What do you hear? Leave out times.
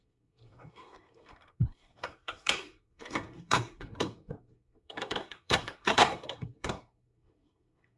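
Irregular clicks, knocks and clatter of hand tools, screws and metal chassis parts being handled while a power inverter is taken apart, with short quiet pauses between bursts.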